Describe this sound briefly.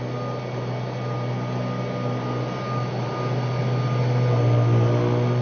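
1979 Kirby Tradition upright vacuum cleaner running on carpet: a steady motor-and-fan drone with several held tones.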